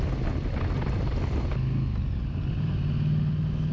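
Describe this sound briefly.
Motorcycle engine running while being ridden.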